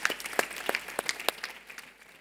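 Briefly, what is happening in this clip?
Audience applauding.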